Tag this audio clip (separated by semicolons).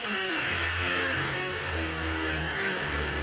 Open; Close; door